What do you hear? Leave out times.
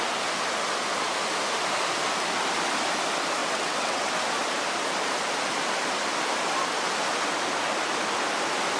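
Mountain stream rushing in white water down a cascade over rock slabs, a steady, unbroken rush of falling water.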